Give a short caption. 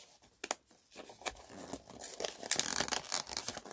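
Plastic shrink wrap being torn off a Magic: The Gathering Commander deck and crinkled: irregular tearing and crackling rustles, broken by a few short pauses.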